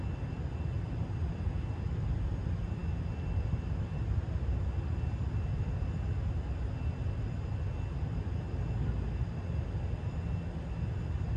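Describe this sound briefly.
City street ambience: a steady low rumble of traffic, with a faint steady high whine over it.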